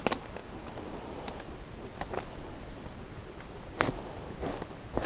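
Scattered sharp snaps and cracks of pitch-soaked fatwood being pried and pulled apart from an old stump, about eight separate snaps, the loudest about three and a half seconds in.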